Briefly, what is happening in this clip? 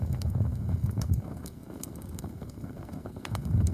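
Wood fire burning in a fireplace: a steady low rumble of flames with frequent sharp crackles and pops.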